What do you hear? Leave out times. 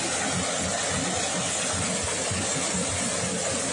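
Yanmar combine harvester running while harvesting corn.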